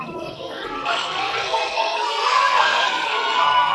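A crowd of young children shouting and cheering together, the many high voices swelling louder about a second in.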